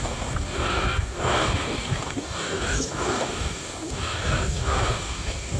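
Paddle strokes in the water from a small boat, a soft swish about every second and a half, over low wind rumble on the microphone.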